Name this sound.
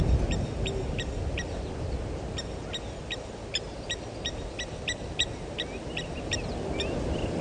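bird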